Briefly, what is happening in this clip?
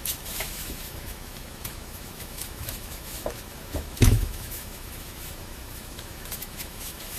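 Sheet of paper being folded and creased by hand: faint scattered rustles and crinkles.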